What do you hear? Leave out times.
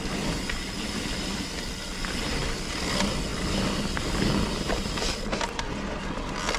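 Electric mountain bike on a trail: the rear hub ratcheting steadily as the bike rolls, with irregular knocks and rattles from the bike over rough ground.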